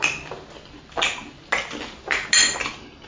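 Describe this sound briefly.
Metal spoon clinking and scraping against a small ceramic bowl as chutney is scooped out and tasted, in short irregular clicks.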